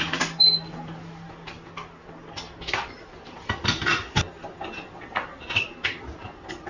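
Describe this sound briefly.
Scattered small metal clicks and clinks of a hex key, propeller nut and washer being worked loose and set down.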